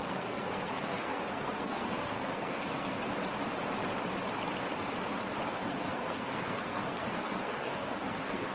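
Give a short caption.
Shallow creek water rushing steadily over rock ledges and small cascades.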